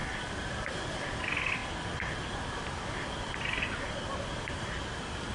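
Spring peepers calling from a marsh: short, sharp, high peeps about every second and a bit, with three brief trills, over the steady high hum of a more distant peeper chorus.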